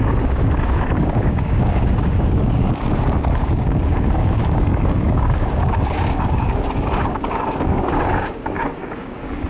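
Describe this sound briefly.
Wind buffeting the microphone of a mountain bike rolling fast down a dirt trail, mixed with steady tyre roar and small knocks from the bike over the ground.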